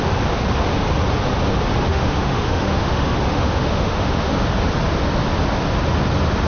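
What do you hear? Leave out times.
Water of the 9/11 Memorial reflecting pool falling down the pool's walls in a continuous cascade: a steady, even rush of falling water.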